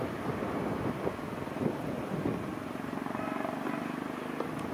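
Locomotive of an approaching train: an uneven rumble, then a steady engine-like hum that sets in about halfway through and holds.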